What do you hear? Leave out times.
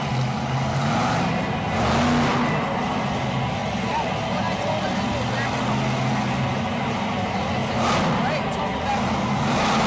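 Monster truck engine, a supercharged big-block V8, revving hard in repeated rises and falls as the truck drives across the arena floor and climbs over crushed cars.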